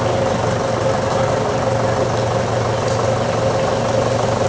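Engine idling steadily, with an unchanging low hum and a steady mid-pitched tone.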